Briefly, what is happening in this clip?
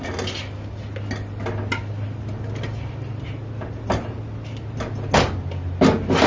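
Squeezed lemon peels being tipped and scooped from a bowl into a large glass jar: scattered soft clinks and knocks of the bowl and peels against the glass.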